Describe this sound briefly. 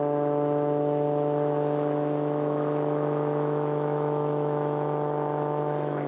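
Propeller-driven aerobatic monoplane's piston engine and propeller passing overhead, a steady pitched tone that sinks very slightly.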